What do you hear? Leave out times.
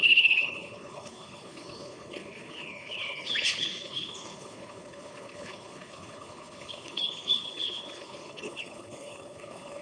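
Bird calls.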